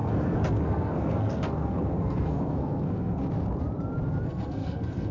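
Loud road rumble of a police car driving fast on a gravel road, with scattered sharp ticks from the gravel. Its siren wails faintly above the rumble in a slow rise and fall.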